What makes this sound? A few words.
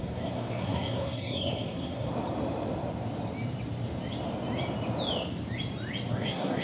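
breathing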